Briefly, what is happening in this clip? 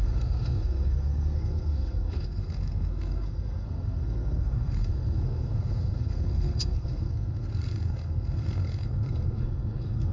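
Car driving, heard from inside.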